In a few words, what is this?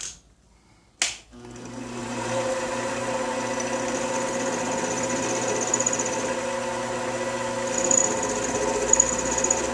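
lathe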